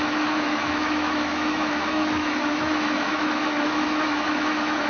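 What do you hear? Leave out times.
Countertop jug blender running, puréeing cooked peas and potato into a smooth soup.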